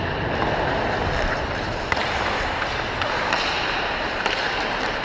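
Ice hockey skate blades scraping and carving the ice in a steady hiss, with a few sharp clacks of sticks and puck.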